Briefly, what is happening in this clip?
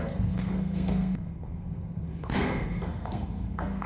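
Table tennis rally: a plastic ball clicking sharply off the table and the rubber-faced bats in quick succession, with one hard forehand hit.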